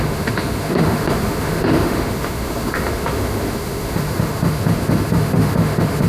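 Soft knocks and clicks: a few scattered ones at first, then a quick, even tapping of about five knocks a second over the last two seconds.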